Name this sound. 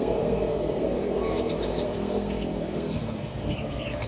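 insect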